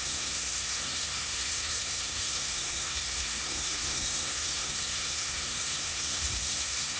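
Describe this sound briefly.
Pork belly slices and kimchi sizzling steadily in a hot griddle pan, a continuous frying hiss with a low hum beneath.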